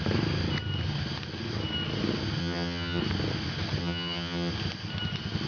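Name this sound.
motorcycle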